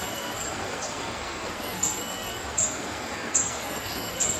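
A bird calling with short, high, downward-sliding chirps, about one a second and louder in the second half, over a steady background hiss.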